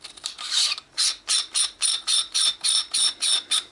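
Metal T-2 threads of a Baader 40 mm extension tube being screwed onto an eyepiece by hand: a few scratchy rasps, then a rapid, even series of short scraping strokes, about five a second, as the tube is turned.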